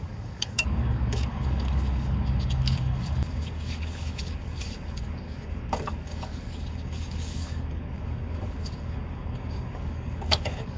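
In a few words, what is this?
pliers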